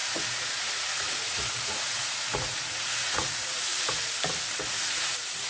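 Chopped vegetables sizzling in oil in a kadai while a wooden spatula stirs them, scraping and knocking against the pan about a dozen times over a steady hiss.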